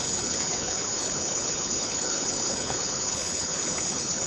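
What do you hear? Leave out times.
Steady chorus of insects chirring at a high, constant pitch.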